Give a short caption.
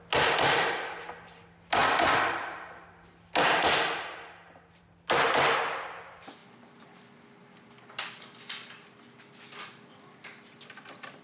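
Hammer knocking on freshly glued, biscuit-joined oak boards to drive the glue-up together. Clusters of quick knocks come first.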